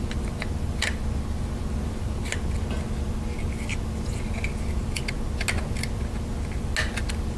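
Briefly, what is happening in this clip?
Small clicks and taps of an HO scale model locomotive shell being handled and pressed onto its chassis, scattered and faint.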